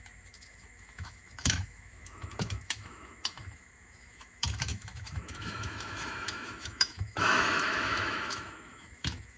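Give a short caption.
Scattered light clicks and knocks of tools and small parts being handled inside a cassette deck's tape transport during belt work.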